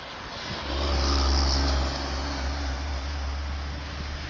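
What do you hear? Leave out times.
Road traffic passing.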